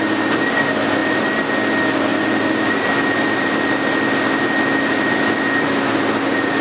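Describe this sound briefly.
Concrete pump running steadily while concrete is pumped through its hose: a constant engine drone with a high, steady whine.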